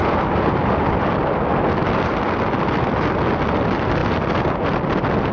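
Strong wind buffeting a phone's microphone: a loud, steady rush of wind noise.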